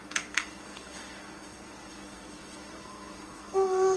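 A few light clicks of a paintbrush tapping and dabbing in the plastic half pans of a watercolour box, then a quiet stretch; near the end a short hummed 'mm' from the painter.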